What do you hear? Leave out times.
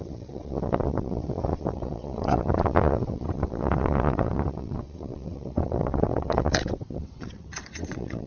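Fingers tapping, scratching and clicking on a clear plastic compartment tackle box and on hard plastic fishing lures, recorded up close.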